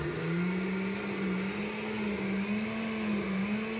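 Oster countertop blender motor spinning up, then running steadily with a slightly wavering pitch as it purées a thick mix of roasted poblano chiles and sour cream.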